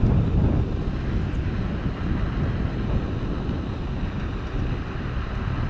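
Wind rushing over an action camera's microphone as it rides along on an electric unicycle. It is a deep, steady rush of noise with no engine tone, easing off slightly toward the end.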